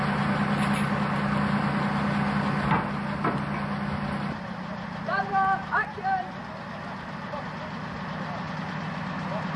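Heavy engine of a mobile crane running steadily at idle, with two sharp knocks about three seconds in. The engine sound drops abruptly to a quieter level just before halfway, and a few short voice-like calls come around the middle.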